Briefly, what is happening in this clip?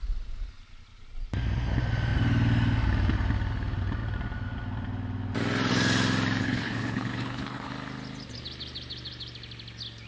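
Royal Enfield Interceptor 650's parallel-twin engine heard through its twin exhausts as the bike rides past.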